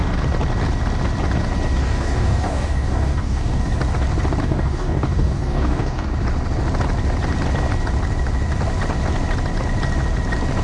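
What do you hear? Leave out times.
Helicopter in flight, heard from inside the open-door cabin: a steady, loud rotor and engine din with a thin steady whine over it, and wind rushing on the microphone.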